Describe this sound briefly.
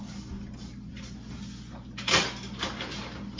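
A few brief knocks and rustles from household handling, like a cupboard or door being worked.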